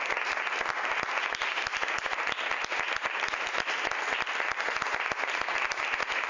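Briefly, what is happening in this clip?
Audience applauding: a few scattered claps.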